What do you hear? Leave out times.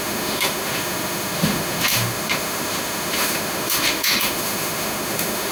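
Steel lock pick and tension wrench clicking and tapping against a Thirard Federal euro cylinder clamped in a vise: a few scattered sharp metallic clicks.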